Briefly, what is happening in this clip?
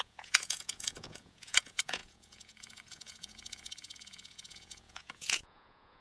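Irregular metallic clicks, clinks and rattles of a hand tool and loose flanged nuts as the four mushroom bolts holding a VW T4 seat base to the floor are undone and the nuts set down.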